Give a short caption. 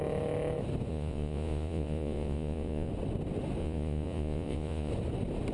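2002 Subaru WRX turbocharged flat-four exhaust (Invidia downpipe, SRS mid-pipe, custom resonator axle-back), heard from outside at the rear of the car.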